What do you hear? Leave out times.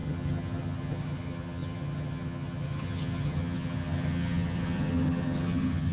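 BMW E90 330i's straight-six engine pulling away and driving past.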